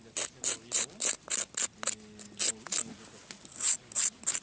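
Small knife blade scraping the charred crust of a bannock baked on a stick: quick, short rasping strokes about three to four a second, with a brief pause around three seconds in.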